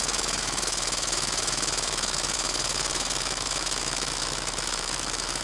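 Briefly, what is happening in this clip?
Vintage West German vertical model steam engine running on steam.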